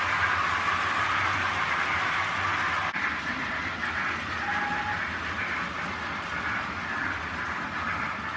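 Hornby OO gauge model of Mallard and its coaches running over the layout's track: a steady rolling rumble of small wheels on rail with a low hum, easing slightly as the train moves away.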